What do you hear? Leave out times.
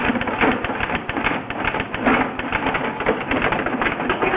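Sewer inspection camera's push cable being pulled back out of the drain line and wound onto its reel, with rapid, uneven clicking and rattling throughout.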